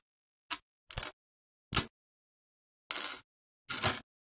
Münzen - Münze legen und aufheben, Steinboden
Putting down a coin onto a stone floor, picking up a coin from a stone floor
putting-down, picking-up, coin, field-recording, floor